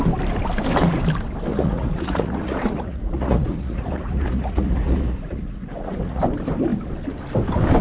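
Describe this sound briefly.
Choppy sea slapping and lapping against a small boat's hull, with wind buffeting the microphone.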